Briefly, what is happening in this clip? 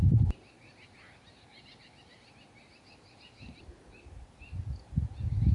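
Birds calling in open farmland: scattered high chirps.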